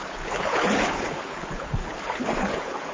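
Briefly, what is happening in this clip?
Riffled freestone trout stream flowing steadily, a continuous rush of moving water close by, with a few brief swells and low bumps.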